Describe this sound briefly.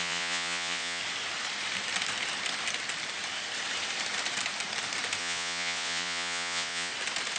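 HO-scale model freight cars rolling past on the track: a steady rattling hiss of small metal wheels on the rails, with fine rapid clicking.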